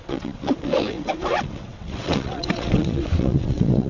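Dry heather being pulled, snapped and rustled by hands, with quick rasping tears, as sprigs are worked into ghillie-suit camouflage. A low rumble builds in the second half.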